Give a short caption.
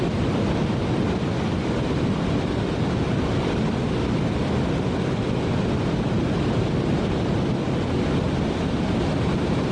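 Waterfall rushing over rock ledges: a loud, steady rush of whitewater.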